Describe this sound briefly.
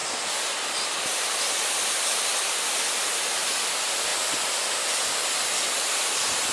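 Mountain stream cascading over rocks: a steady rushing hiss.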